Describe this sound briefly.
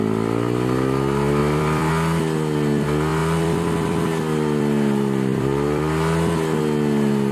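Yamaha NMAX 155's single-cylinder scooter engine revving through an aftermarket SKR racing exhaust.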